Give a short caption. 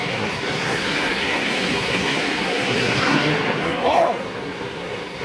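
Electric go-karts running laps on an indoor concrete track: a steady electric-motor whine mixed with tyre noise.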